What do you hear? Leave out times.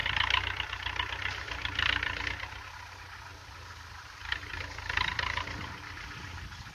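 Diesel engine of an MTZ tractor plowing a field in the distance, a steady low rumble.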